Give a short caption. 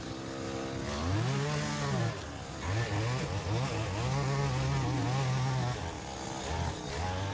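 Stihl petrol string trimmer cutting grass, its engine revving up and falling back again and again as the throttle is squeezed and released.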